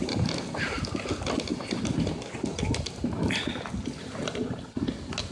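Dog sled running over snow behind a team of huskies: a quick, irregular patter of crunching and thumping from the dogs' paws and the sled runners.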